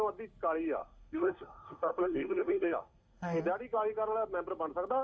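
Speech only: a caller talking over a telephone line, the voice cut off above about 4 kHz. About three seconds in there is a short, fuller-sounding interjection.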